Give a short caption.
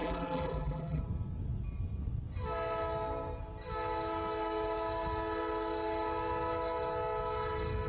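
Canadian National diesel locomotive's air horn sounding four long chord blasts as the train approaches.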